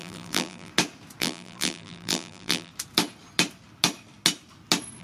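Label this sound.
hammer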